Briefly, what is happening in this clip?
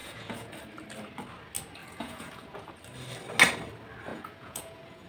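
Eating rice by hand from a steel plate: fingers squishing and mixing rice with curry, with soft wet chewing and scattered sharp clicks.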